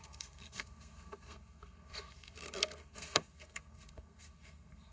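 Scattered light clicks and knocks of hand handling at a caravan's battery box, over a steady low rumble. The sharpest knock comes about three and a half seconds in.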